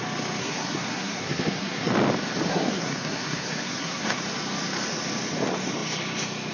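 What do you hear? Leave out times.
John Deere Gator utility vehicle's small engine running steadily while driving along a road, with road and wind noise.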